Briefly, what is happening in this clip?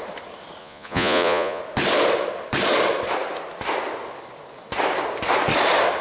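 Shotgun fired over and over in fast strings of sharp, echoing shots, with short pauses between the strings.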